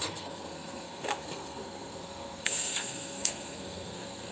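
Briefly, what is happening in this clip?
A few light knocks as the steel muffler is shifted around for welding.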